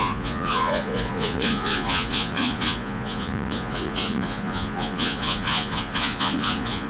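Hand whisk beating egg yolks and whipped egg whites together in a steel bowl, a steady rhythm of quick scraping strokes at about five a second.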